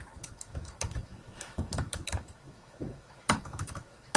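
Computer keyboard typing: a run of irregular key clicks, with a couple of louder taps near the end.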